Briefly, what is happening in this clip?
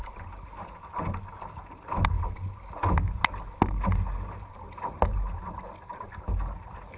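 A canoe being paddled through wind-blown chop: water sloshes and slaps against the hull in irregular surges, with wind rumbling on the microphone.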